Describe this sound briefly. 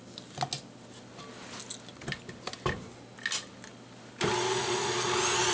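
A few faint clicks and taps of a spatula scraping the glass bowl and beater.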